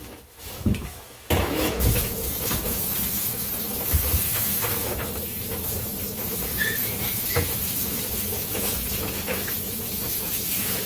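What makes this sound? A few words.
shower water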